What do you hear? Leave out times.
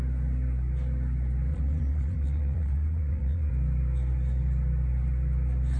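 A steady low hum, several deep tones held at an even level.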